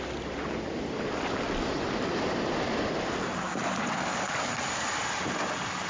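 Sea waves washing, with wind rushing over the microphone as a steady noise; it swells louder about three and a half seconds in, with a few sharp knocks.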